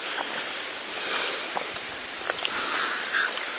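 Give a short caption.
Insects in the forest keep up a steady, high-pitched trilling drone.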